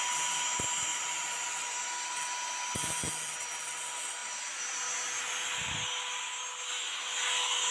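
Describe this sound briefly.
Handheld electric angle grinder running free.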